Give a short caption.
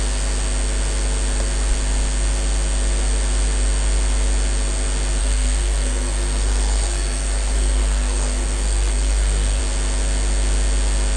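Steady low electrical hum with a faint even hiss, unchanging throughout.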